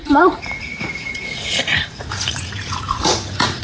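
Coconut water trickling from a green coconut into a drinking glass, with a few sharp drips.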